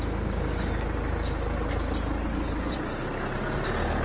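Automatic half-barrier level crossing warning alarm sounding, a short falling tone repeating about every 0.7 seconds, over a low steady rumble.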